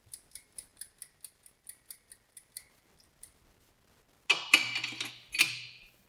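A run of light, even clicks, about four a second, while a motorcycle chain adjuster assembly is handled. Then, from about four seconds in, loud rough scraping as the metal adjuster block is forced into the end of the square swingarm tube, a snug fit.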